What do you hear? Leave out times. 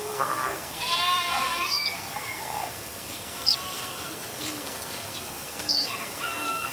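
Bleating farm animal.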